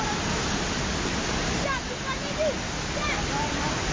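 Fast-flowing river rushing over shallow rapids, a loud, steady, even rush of water, with faint, brief calls from distant voices over it.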